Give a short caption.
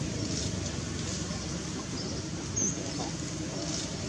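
Steady outdoor background noise of road traffic with indistinct voices, and two short high chirps.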